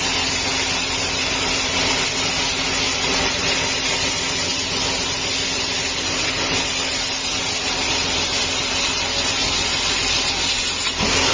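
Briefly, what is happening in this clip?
Band sawmill running, its blade cutting lengthwise through a rengas log with a steady hiss over the machine's hum.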